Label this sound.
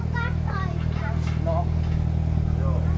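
engine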